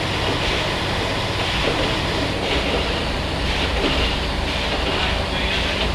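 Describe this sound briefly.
NOHAB 100 series diesel railcar running along the line: a steady engine drone under wheel and track noise, with faint irregular clicks over the rails.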